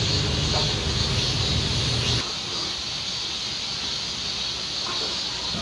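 Steady high-pitched drone of cicadas over a low rumble of passing road traffic; the rumble cuts off suddenly about two and a half seconds in, leaving the cicadas.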